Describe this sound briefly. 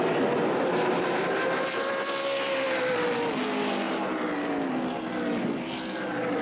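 A pack of super late model stock cars racing on an oval track, their V8 engines rising and falling in pitch as they pass and lift through the turns.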